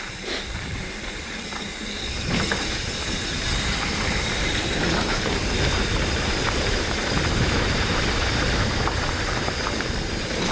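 Mountain bike rolling fast down a loose dirt trail: wind rumbles on the rider's camera microphone over tyre noise on dirt and gravel, with scattered clicks and rattles from the bike. It grows louder about two seconds in and eases near the end.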